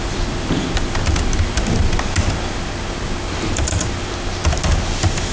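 Computer keyboard keys pressed one at a time: a slow, irregular run of about a dozen faint keystroke clicks as a Tab and a short word are typed.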